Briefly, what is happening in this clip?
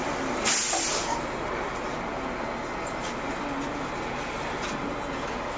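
City bus running with a steady engine and road rumble, its engine pitch rising and falling.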